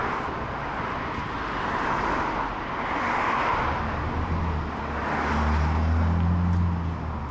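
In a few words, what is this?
animal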